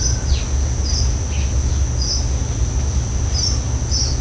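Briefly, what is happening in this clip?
Steady low hum of background noise.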